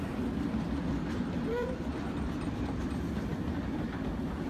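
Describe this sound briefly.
Double-headed steam train passing close by.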